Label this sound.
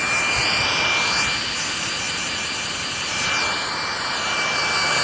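air pump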